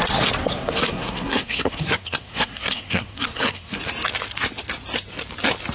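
Close-up eating sounds: noodles slurped and chewed, with many irregular small wet clicks and smacks, opening with a louder slurp.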